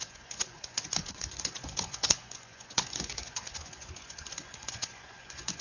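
Computer keyboard typing: uneven runs of key clicks, several a second.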